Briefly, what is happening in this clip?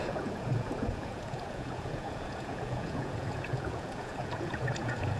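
Scuba diver's regulator breathing underwater: a steady muffled rush and bubbling of exhaled air.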